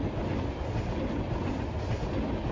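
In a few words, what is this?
train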